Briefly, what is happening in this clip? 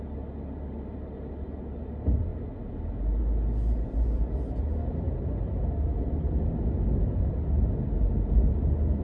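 Car interior noise.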